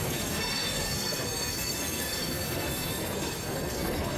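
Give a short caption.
Freight train cars rolling past with steel wheels squealing on the rails and clattering over the track.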